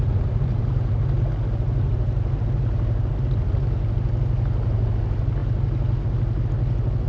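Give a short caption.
Outboard motor driving an inflatable boat at a steady cruising speed: a constant low drone that does not change.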